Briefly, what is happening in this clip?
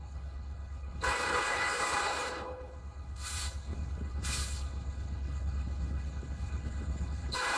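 Freight-train diesel locomotives' multi-chime air horn blowing for a grade crossing: four blasts, the first shorter and the later three long. Under them runs the steady low rumble of the diesel engines as the locomotives pass, with wheel clatter as the cars follow.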